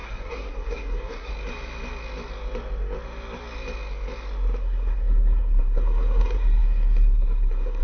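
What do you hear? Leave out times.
Dirt bike engine under way.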